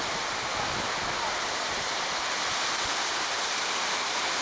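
Ocean surf washing and breaking over the rocks below, a steady even hiss of water.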